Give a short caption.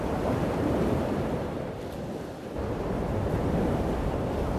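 Ocean surf breaking and washing in, with wind rumbling on the microphone. The noise is steady.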